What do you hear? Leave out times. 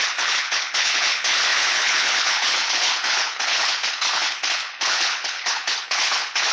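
Firecrackers going off in a loud, dense crackle, the bangs running together.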